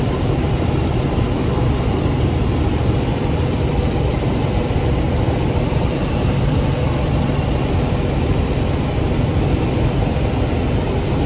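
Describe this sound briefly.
Steady drone of a helicopter in flight, heard from inside the cabin.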